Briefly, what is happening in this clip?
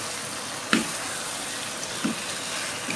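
Fried cauliflower florets sizzling in boiling sauce in a non-stick pan as a wooden spatula stirs them, with about four soft knocks of the spatula against the pan.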